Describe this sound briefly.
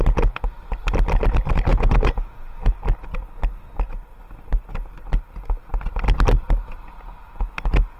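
Heavy, gusty wind buffeting on a helmet-mounted action camera's microphone as a bicycle rides along, with frequent brief knocks and rattles from the ride, over road traffic passing alongside.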